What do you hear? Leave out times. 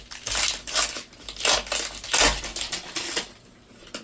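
Foil wrapper of a Panini Crown Royale basketball card pack crinkling and tearing as it is torn open by hand.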